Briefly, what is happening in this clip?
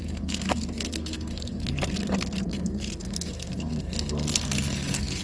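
A cat biting and clawing at a ball of yarn on a blanket: scratchy rustling and crackling with many small clicks, over a steady low hum.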